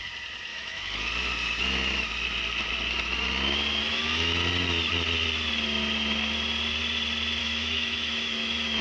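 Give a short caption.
Motorcycle engine running in traffic, its pitch rising and falling as it accelerates, eases off and shifts gear.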